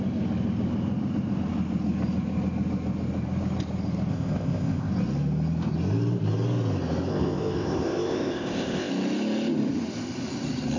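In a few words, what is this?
off-road vehicle engine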